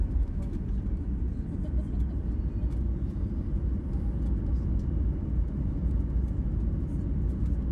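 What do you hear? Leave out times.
Steady low rumble inside a jet airliner's cabin as it taxis slowly along the runway, its engines running at low thrust.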